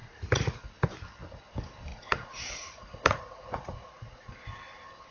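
Scattered sharp clicks and light taps close to the microphone, about half a dozen spread out irregularly, with a soft breathy rush about two and a half seconds in.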